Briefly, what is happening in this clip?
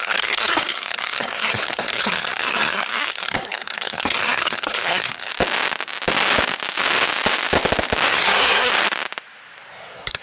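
Broekhoff Tornado Superset consumer firework cakes firing a rapid string of shots that burst overhead.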